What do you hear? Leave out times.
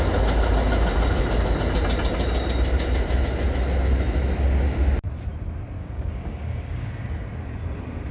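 Green Line light-rail train running on an elevated track, heard as a loud, steady low rumble.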